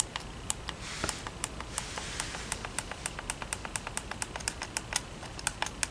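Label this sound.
button clicks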